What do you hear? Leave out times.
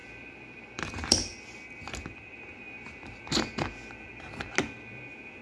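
Old dosing-pump gear motors and their metal housings being picked up and handled: irregular clicks and knocks of metal parts on a bench, about six clusters.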